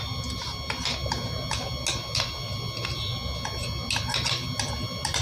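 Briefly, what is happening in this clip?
Ghee poured into a pan of hot oil, crackling with irregular small pops as it melts, over a low steady hum.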